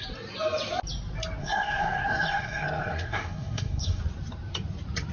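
A rooster crowing once, a single long call of about two seconds starting about a second in, followed by a few sharp clicks.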